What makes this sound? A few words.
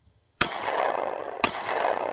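pistol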